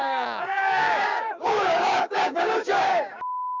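A team in a huddle shouting a war cry together, many voices at once in two long shouts. Near the end a steady half-second beep, a censor bleep over a word.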